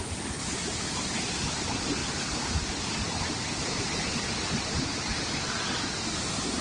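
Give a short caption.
Turbulent, silt-laden river water pouring through a barrage sluice gate: a steady, dense rush of churning whitewater.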